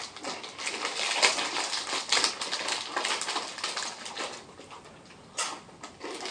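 Foil snack bags of Mini Takis rolled tortilla chips crinkling and rustling as hands dig into them, mixed with the crunch of chips being chewed, in irregular bursts.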